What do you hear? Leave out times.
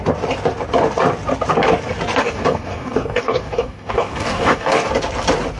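Plastic packaging crinkling and rustling as toy packaging and a small wrapped item are handled and unwrapped, with irregular sharp crackles and ticks.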